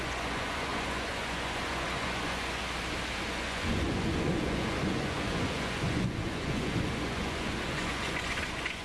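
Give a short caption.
Steady rain falling.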